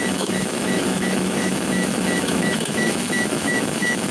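Car's dashboard warning chime beeping in a rapid, even series at one pitch, the chime a car gives with the key sitting in the ignition. A few light clicks from the key and fingernails at the ignition switch sound over it, the sharpest near the start and a little before three seconds in.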